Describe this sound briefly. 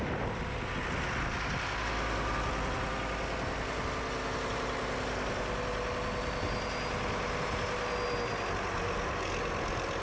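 Diesel engine of farm machinery running continuously, its note shifting now and then with the work.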